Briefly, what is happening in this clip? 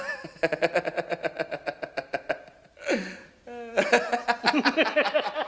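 Men laughing in three long bouts of quick, pulsing laughter, with short vocal sounds between them.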